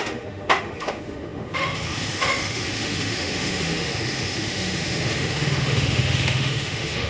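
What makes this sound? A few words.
vehicle engine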